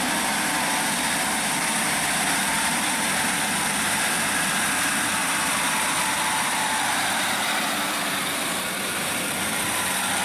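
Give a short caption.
Class 150 Sprinter diesel multiple unit moving through the station with a steady rumble of engine and wheels.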